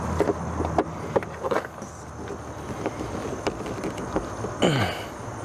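Phillips screwdriver clicking and scraping in short strokes against a stuck screw on an RV compartment-door thumb lock. A short sound falls in pitch about five seconds in.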